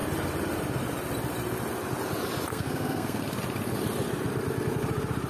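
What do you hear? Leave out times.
Honda H'ness CB350's single-cylinder engine and exhaust running as the motorcycle is ridden.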